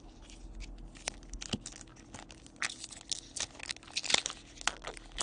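A foil trading-card pack being crinkled and torn open, its crackling growing busier over the last couple of seconds. It follows a few light clicks of cards being set down on the table.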